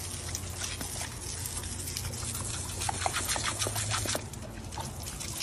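Garden hose spray nozzle shooting a jet of water that splatters against a dog snapping at the stream: a steady hiss broken by uneven splashes.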